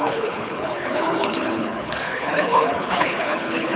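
Futsal game sounds in a sports hall: the ball knocked and bouncing on the hall floor, two short high shoe squeaks, and players' and spectators' voices.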